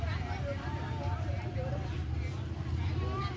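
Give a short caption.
Busy street market: small motorbike and scooter engines running past at close range, mixed with the voices of shoppers and vendors.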